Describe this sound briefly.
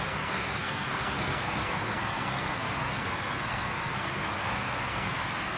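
Insects chirping in a steady, high, evenly pulsing chorus.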